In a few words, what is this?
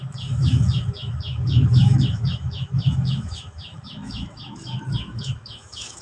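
fabric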